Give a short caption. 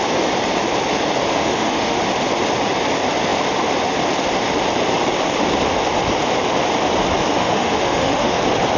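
Mountain stream cascading over rocks: a steady rushing of water.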